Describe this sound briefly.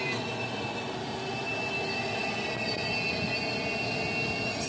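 Electric freight locomotive hauling car-carrier wagons past: a rolling rumble that grows louder as the train draws near.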